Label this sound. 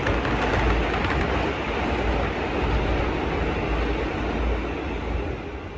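model train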